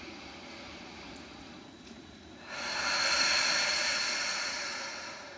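A person taking one long, slow audible breath, a soft airy hiss that swells about two and a half seconds in and slowly fades away.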